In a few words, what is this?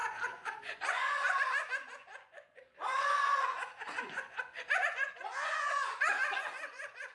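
laughter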